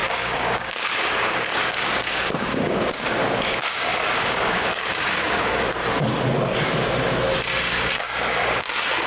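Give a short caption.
Hockey skate blades scraping and carving across rink ice as a goalie shuffles and drops in the crease, with repeated sharp clacks of pucks striking sticks, pads and the boards, over a steady hum.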